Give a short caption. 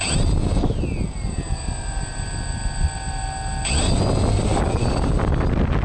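Quadcopter drone's electric motors and propellers spinning up with a steady whine, heard close from the drone's own camera.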